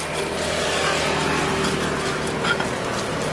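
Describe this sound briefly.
A motor vehicle's engine running steadily.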